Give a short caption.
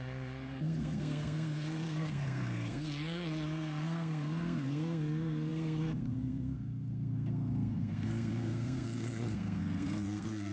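Off-road race vehicle engines running hard, their pitch swinging up and down with throttle and gear changes.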